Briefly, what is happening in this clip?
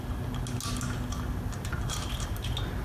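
A handful of faint, scattered clicks and taps of small metal parts being handled as an idler wheel is fitted onto a bicycle chain tensioner arm.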